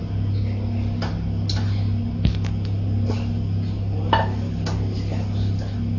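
Metal saucepan clicking and scraping lightly against a mesh sieve as thick red fruit sauce is poured through it: scattered soft ticks over a steady low hum.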